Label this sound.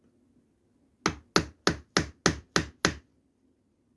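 chisel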